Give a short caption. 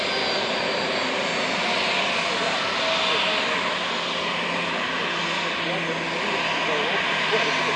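Jet2 Boeing 737's CFM56 turbofan engines running at low taxi power as the airliner rolls slowly past.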